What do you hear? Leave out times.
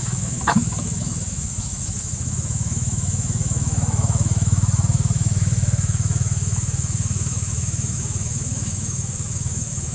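Outdoor ambience.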